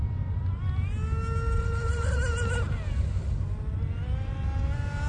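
Small RC speed boat's brushless motor and three-blade prop whining at full throttle on a speed run, the pitch rising sharply as it accelerates about a second in, then climbing again to its loudest near the end as the boat comes past close. A steady low rumble sits underneath.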